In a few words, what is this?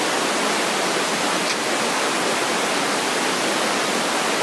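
background hiss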